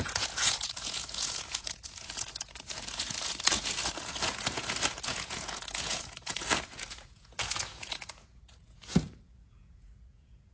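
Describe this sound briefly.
Hands unwrapping small packaged items: clear plastic bags crinkling and tearing, with light clicks and taps of cardboard and the items being handled.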